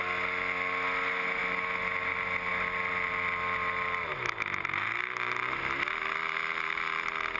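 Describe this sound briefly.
Motor of a radio-controlled model Piper Cub running in flight, heard from a camera on the airframe, its pitch wavering with throttle and manoeuvres.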